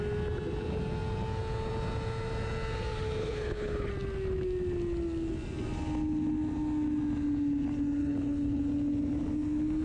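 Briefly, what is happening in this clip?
Honda CBR600F's inline-four engine running hard at track speed, heard from on the bike over a steady rush of wind.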